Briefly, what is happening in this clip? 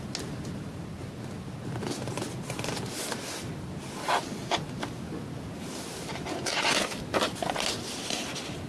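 Origami paper being folded and creased by hand on a tabletop: intermittent rustling and crinkling with sharp clicks as the folds are pressed flat.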